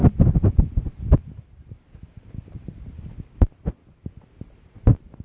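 Irregular low thuds from someone walking while holding the recording phone: footfalls and handling bumps on the microphone. The strongest come about one and a half, three and a half and five seconds in.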